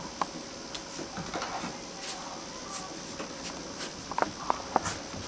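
Australian Terrier puppies scuffling and padding about on a wood floor and blanket: light scrabbling and claw clicks, with a few faint short squeaks. A quick run of sharper clicks comes about two-thirds of the way in.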